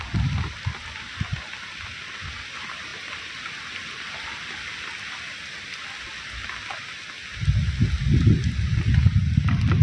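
Heavy rain falling in a steady hiss. A low rumble fades out early on and rises again about seven seconds in, running louder through the end.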